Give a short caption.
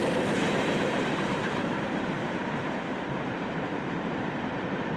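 Long freight train of open-top hopper cars rolling past on the rails.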